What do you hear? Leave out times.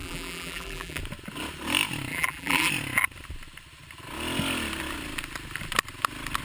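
Dirt bike engine revving up and down under way on a rough trail, with knocks and clatter from the bike over the ground.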